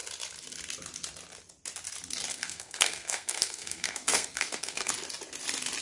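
Gift-wrapping paper crinkling and rustling in irregular crackles as a wrapped tube is unwrapped by hand, with a brief pause a little under two seconds in.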